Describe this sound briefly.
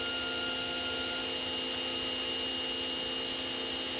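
Electric pressure washer's motor and pump running steadily, a hum with a high whine held at one pitch.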